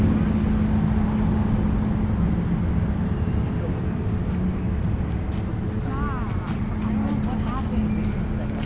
Av Marcil, Montréal, QC, Canada - Parc Notre-Dame
Recorded with a H4n in stereo, seated on a bench.
Nice weather.
Traffic sounds (buses, cars, ...)
Machinery.
School close by (children screams).
People passing by, talking.